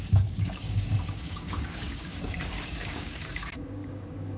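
Hot water tap running in a full stream into a stainless steel sink. The running water cuts off suddenly near the end, leaving a low steady hum.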